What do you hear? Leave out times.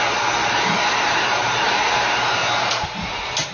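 Heat gun blowing steadily over fresh epoxy to pop its bubbles.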